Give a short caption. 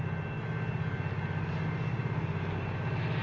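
Diesel locomotives of an approaching freight train rumbling hard under load, a deep throbbing that grows steadily louder as the train nears.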